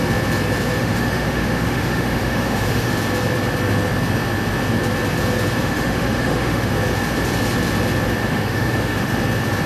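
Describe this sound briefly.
Steady hum of laboratory equipment cooling fans and air handling, with a faint constant high-pitched whine over it.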